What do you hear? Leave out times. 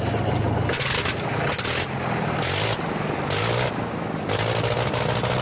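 Sopwith Camel's nine-cylinder rotary engine running just after being hand-propped.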